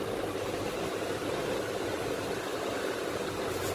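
Steady machine noise running evenly, with a few faint light scrapes near the end.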